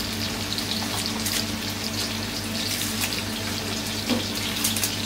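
Ginger and galangal sizzling gently in coconut oil in a pot, a faint, even crackle of soft frying on low heat, over a steady low hum.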